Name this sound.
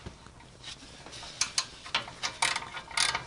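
ratchet wrench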